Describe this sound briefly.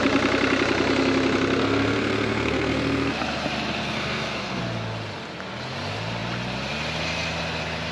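Jeep engines running while two electric winches pull a mud-stuck tractor free: a steady mechanical hum that steps in pitch a few times.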